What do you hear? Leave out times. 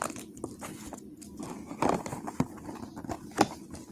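Crinkling, tapping and crackling of packaging being handled: a cardboard toy box and a foil wrapper, in irregular clicks and rustles.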